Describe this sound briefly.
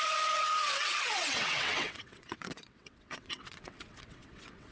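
Angle grinder with an abrasive disc grinding and cutting steel: a steady motor whine with hissing grind noise, wavering as the disc bites.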